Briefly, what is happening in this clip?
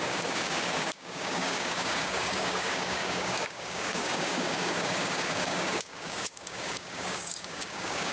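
Sea surf washing over rocks: a steady, loud rushing hiss, broken by several sudden brief dips.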